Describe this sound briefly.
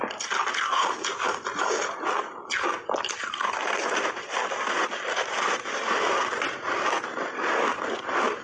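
Crunching and chewing of refrozen block ice coated in matcha powder.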